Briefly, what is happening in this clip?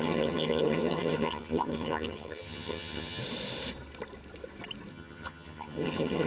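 Scuba diver's regulator heard underwater.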